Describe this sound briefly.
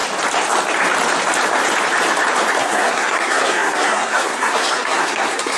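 A roomful of people applauding.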